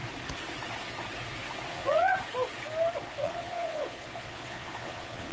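Steady rush of a stream, with a few short high gliding vocal sounds from about two to four seconds in, the loudest about two seconds in. The sound drops out abruptly for a moment near the end.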